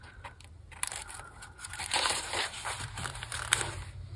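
Paper pages of a handmade journal rustling and crinkling as they are leafed through by hand, in a few soft riffles.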